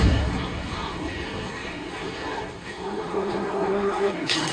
Xagħra, Malta - fiesta
summer fiesta in gozo/malta
a bit strange, fireworks are during the day